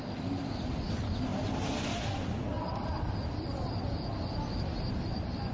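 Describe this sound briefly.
Paddy-field ambience: insects trilling in short, rapid bursts again and again over a steady high whine.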